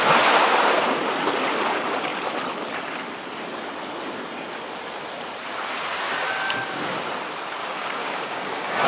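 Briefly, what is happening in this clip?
Outdoor ambience.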